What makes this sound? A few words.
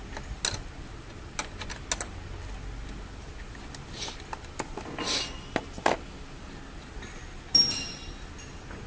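air suspension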